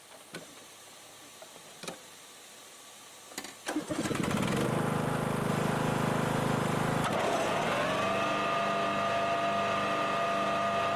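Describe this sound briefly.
A few small clicks.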